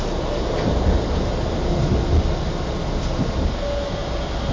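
Inside a Toyama Chitetsu 9000-series low-floor tram while it runs on street track: steady rumble of wheels and running gear, with a faint thin whine about four seconds in.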